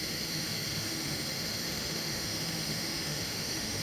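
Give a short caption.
TIG welding arc giving a steady hiss as a drain-plug fitting is welded onto a stripped oil pan.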